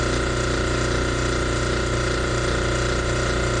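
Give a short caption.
A machine running steadily: a continuous mechanical hum with several constant tones and a fine, even rattle.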